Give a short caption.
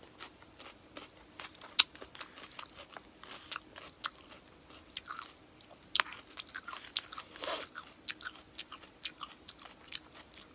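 A person chewing crunchy food close to the microphone, crispy pata (deep-fried pork leg) and raw vegetables, with many short, irregular crisp crunches and mouth sounds.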